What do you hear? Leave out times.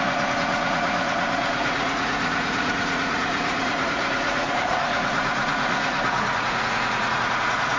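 Case 2090 tractor's six-cylinder diesel engine running steadily as the tractor is driven on the road, heard from inside the cab.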